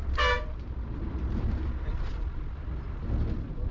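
Volvo B11R multi-axle coach on the move: a steady low rumble of its diesel engine and road noise, with a short horn honk about half a second in.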